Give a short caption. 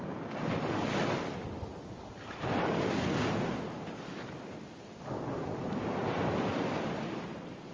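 Ocean surf.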